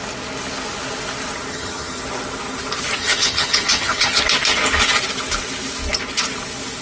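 Batter on a metal mold crackling and spattering in hot oil in a wok as it starts to deep-fry into a lacy sesame cake (bánh rế). There are dense sharp pops for about three seconds, starting around two and a half seconds in, over a steady faint hum.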